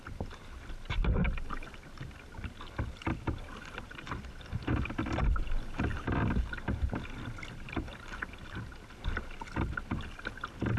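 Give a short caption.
Kayak paddle strokes in calm water.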